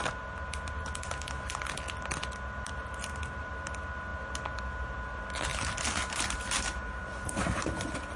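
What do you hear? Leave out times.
Crinkly plastic snack packaging being handled and turned over, crackling in bursts with quiet pauses between, with a few sharp clicks and a faint steady high whine underneath.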